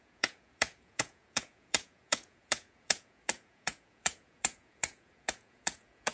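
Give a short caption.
Hatchet chopping a wooden spoon blank held upright on a wooden block.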